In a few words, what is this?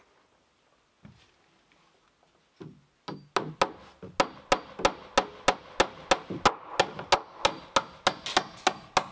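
hammer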